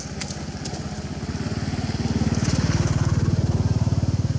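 A motorcycle engine running as it passes, growing louder to a peak about two and a half to three and a half seconds in, then fading.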